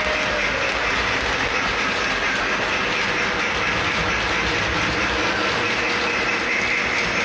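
Model train running around its track layout: a steady whir and clatter of the motor and wheels on the rails.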